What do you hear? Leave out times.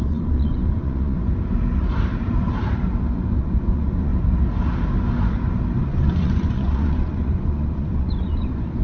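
Car driving at road speed: a steady low engine and tyre rumble. A few short, high, falling chirps come through now and then.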